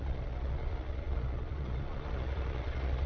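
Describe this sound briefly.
Motorcycle running on the move.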